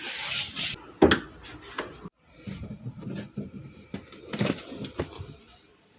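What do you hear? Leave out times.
Rustling and handling of belongings inside a car.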